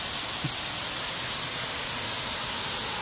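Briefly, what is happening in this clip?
Waterfall rushing over rock ledges, a steady noise that grows gradually louder, with a steady high hiss above it throughout.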